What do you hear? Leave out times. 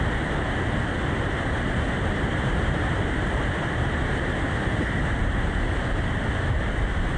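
Whitewater rapids rushing loudly and steadily, an unbroken wash of water noise.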